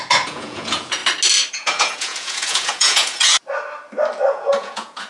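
Plates and cutlery clattering as they are loaded into a dishwasher's racks. About three and a half seconds in this gives way to sparser clicks at the detergent dispenser in the door, along with a few short high-pitched squeaks.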